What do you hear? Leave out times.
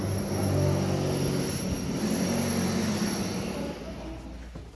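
Steady low mechanical hum, engine- or motor-like, holding several low tones.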